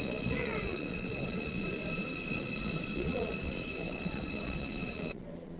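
ICE high-speed train moving along the platform, its running noise carrying a steady high-pitched whine. The sound cuts off suddenly near the end.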